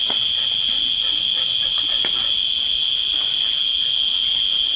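Night insects singing: a steady, high-pitched drone at one pitch, with a few faint ticks and rustles.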